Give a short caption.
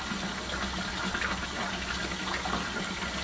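Water running steadily at a fish pond, with a low hum underneath and scattered small clicks and splashes at the surface.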